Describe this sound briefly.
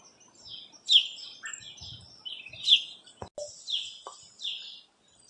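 Many songbirds chirping and singing in quick, repeated high notes throughout.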